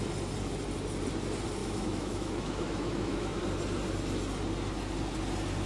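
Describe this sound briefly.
Rotary drum dryer running: a steady machine drone with a low hum from the drive and the turning drum and its air handling.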